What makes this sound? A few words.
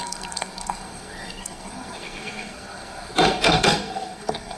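pouring liquid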